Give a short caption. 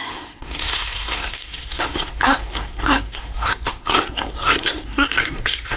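Close-miked eating.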